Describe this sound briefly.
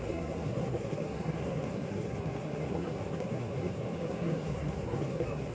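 Steady whir of a running room fan unit, even in level throughout.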